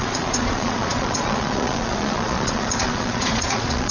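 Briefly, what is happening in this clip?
Computer mouse clicking as a small child draws with it.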